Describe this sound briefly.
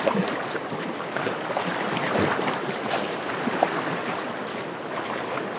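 The Kalix River flowing fast past shoreline rocks: a steady rush of water, with small splashes and laps against the stones here and there.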